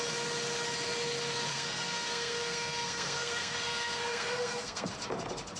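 Large circular head saw of a sawmill spinning and cutting through a log: a steady hiss with a held whining tone, which drops away about four and a half seconds in, followed by a few clatters.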